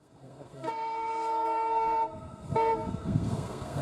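Diesel locomotive air horn: one long multi-tone blast of about a second and a half, then a short blast, over the rumble of an approaching train.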